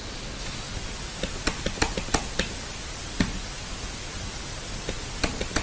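Irregular, scattered clicks of a computer keyboard and mouse as single values are typed into cells one after another.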